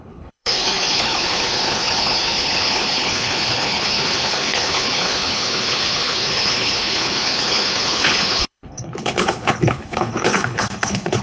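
Cordless stick vacuum cleaner running with a steady rushing noise for about eight seconds, starting and stopping abruptly. After it, a quick run of light clicks and rustles as a cat scrabbles in a wicker basket.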